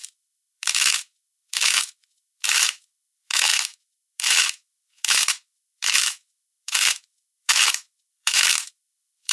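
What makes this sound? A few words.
salt grinder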